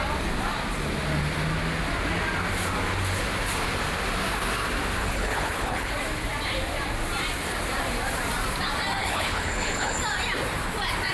No., Bó'ài St, Yonghe District, New Taipei City - SoundWalk
New Taipei City, Taiwan, 7 December 2012